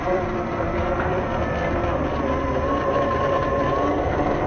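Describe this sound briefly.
Sequre 1800kv brushless outrunner motor and drivetrain of an RC rock crawler whining under throttle as the truck crawls over rock.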